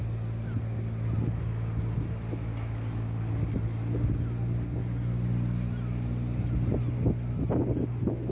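A steady, low-pitched engine drone that holds one pitch throughout.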